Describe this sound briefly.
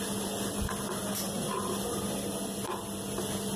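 A wooden rolling pin rolling out paratha dough on a wooden board, giving a few faint knocks and taps over a steady electrical hum.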